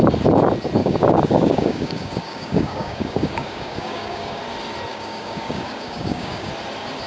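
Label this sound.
people talking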